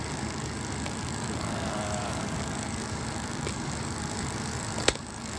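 Vehicle engine running steadily, heard from inside the cab, with one sharp click about five seconds in.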